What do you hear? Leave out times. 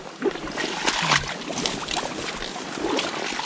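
Dry reed stems crackling and snapping irregularly as someone wades through a reed bed, with the slosh of boots in shallow water and mud.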